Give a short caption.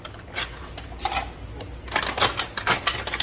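Frozen stir-fry vegetables crackling and popping in hot avocado oil in a pan: rapid, irregular pops and clicks rather than a steady sizzle.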